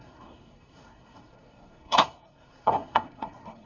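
Chrome tap housing and fittings clicking and knocking as they are handled and fitted back onto a wall-mounted kitchen tap during a washer change. There is a sharp click about two seconds in, then a quick run of lighter clicks.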